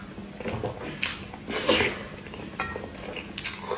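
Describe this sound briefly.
Close-up eating sounds.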